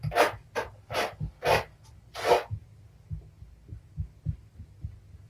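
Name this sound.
cat scratching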